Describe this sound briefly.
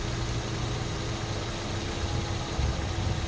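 Hyundai H1 van's engine idling steadily with the bonnet open.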